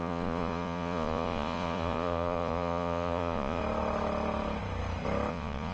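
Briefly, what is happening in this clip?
Can-Am Outlander X MR 850 ATV's V-twin engine through a Yoshimura slip-on exhaust, under way with the throttle opened and closed again and again, so its pitch keeps rising and falling.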